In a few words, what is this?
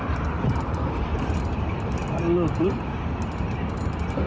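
voice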